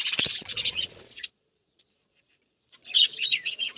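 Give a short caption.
Budgerigars chirping and chattering in bursts, with a low rumble underneath.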